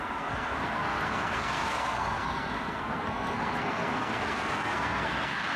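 Road traffic passing close by: a steady rush of tyre and engine noise that swells as cars go past, about one and a half seconds in and again near the end.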